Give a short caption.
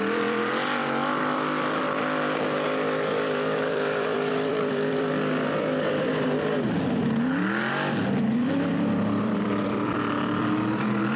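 Mega mud truck's engine running hard at high revs through a mud pit, its pitch dipping and climbing again a few times. Tyres are throwing mud.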